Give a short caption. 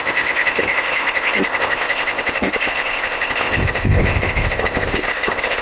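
Mamod Double Fairlie live-steam model locomotive running, with a continuous hiss of escaping steam carrying steady high whistling tones.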